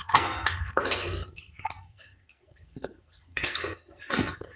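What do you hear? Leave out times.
Footsteps crunching on grit and debris, an irregular run of short scraping steps at walking pace, with low rumbling handling noise on the microphone.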